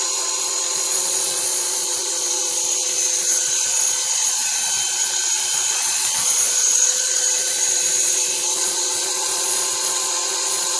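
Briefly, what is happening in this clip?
Small RC helicopter hovering low, its motor and rotor giving a steady high whine.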